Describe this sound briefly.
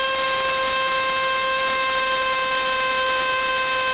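RTF 2206-2150kv brushless motor, driven by a LittleBee 20A ESC, spinning a 6x4.5 propeller on a thrust stand at its top throttle step. It makes a loud, steady, high whine with a stack of overtones, holding one pitch.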